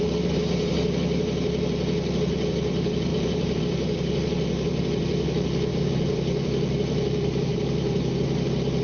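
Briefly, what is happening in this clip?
The cabin sound of a 1994 Mercedes O405N city bus, its Mercedes OM447h six-cylinder diesel and ZF 5HP-500 automatic drivetrain running steadily. It is a low drone with a steady higher hum over it.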